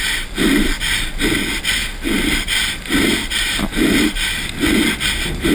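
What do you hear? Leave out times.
A mountain-bike racer breathing hard in a quick, even rhythm close to the microphone, over a steady hiss of wind and tyres on the path.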